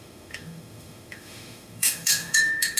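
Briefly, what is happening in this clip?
Torque wrench ratcheting on the main-cap bolts of an engine block.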